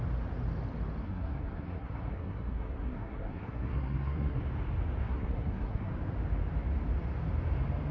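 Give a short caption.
Dense road traffic on a jammed multi-lane highway: a steady rumble of car and truck engines and tyres that swells and eases.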